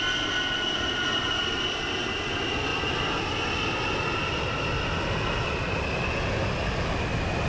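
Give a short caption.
An A-10 Thunderbolt II's twin TF34 turbofan engines whining on a low pass. A loud rush of jet noise sits under a high whine that slides slowly lower in pitch as the jet comes by and moves away.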